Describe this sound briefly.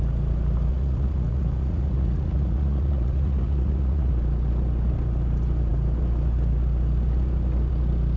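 Motorcycle engine running steadily while riding, with wind and road rumble.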